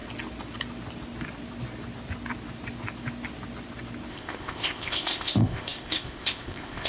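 Two guinea pigs chewing a lettuce leaf: a run of small, quick clicks, busier and louder in the last few seconds. A couple of soft thumps come near the end.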